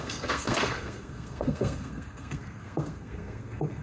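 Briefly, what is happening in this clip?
Gold bangles being set down one by one on a cloth and knocking against each other: about seven light taps and clinks.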